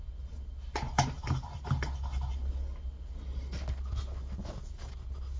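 Hands handling tools and wire at a soldering bench: a burst of clicks and scraping about half a second in, the sharpest a moment later, then lighter scratches, over a steady low hum.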